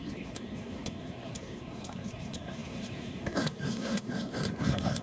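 Stone roller of a sil-batta rubbed back and forth on the wet stone slab, grinding cumin and black pepper into a paste. Stone ticks on stone about twice a second, then from a little past halfway the strokes turn faster and louder, with scraping and clicking.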